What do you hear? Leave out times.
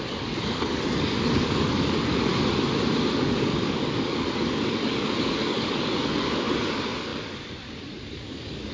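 Small sea waves breaking and washing up a sandy beach: a steady rush of surf that swells and eases.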